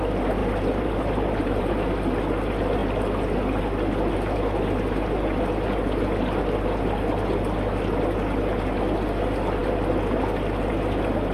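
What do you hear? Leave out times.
Aquarium water trickling steadily, the sound of the tank's filtration running, with a low steady hum underneath.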